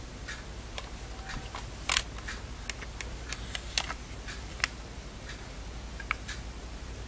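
Light clicks and taps of hands handling a tin eyeshadow palette, with a louder click about two seconds in as the hinged lid opens, over a low steady hum.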